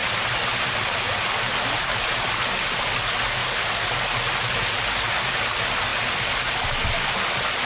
Soundscapes > Nature
hot springs waterfall in Banff Alberta Canada recorded on zoom h1n
flowing-water, hot-springs, waterfall